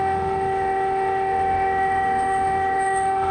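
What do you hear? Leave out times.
Civil-defence air-raid siren sounding a test of the warning system.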